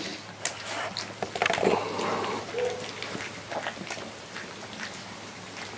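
Husky–malamute puppy, three weeks old, mouthing a plush toy and shuffling on a fleece blanket: faint soft rustles and small clicks, with a short squeak about two and a half seconds in.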